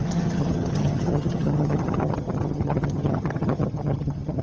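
Wind buffeting the microphone held at the window of a moving truck, over the low rumble of the truck driving on a dirt road, with irregular knocks and bumps.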